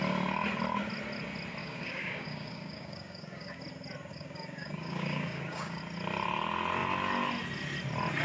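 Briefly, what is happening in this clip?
Vehicles passing along a street, swelling and fading several times.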